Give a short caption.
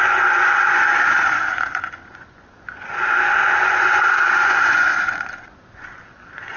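Indonesian rain stick turned over again and again.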